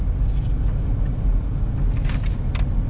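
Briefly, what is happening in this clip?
Steady low rumble of a car driving slowly, heard from inside the cabin.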